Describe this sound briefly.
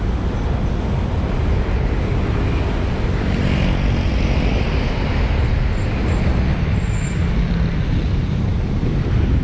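Steady road and traffic noise from a car driving on city streets: a constant low rumble of tyres and engine with a hiss of passing traffic.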